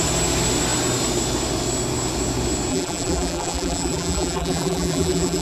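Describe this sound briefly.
X525 quadcopter's electric motors and carbon fibre propellers running steadily in flight, a buzzing drone with a high whine.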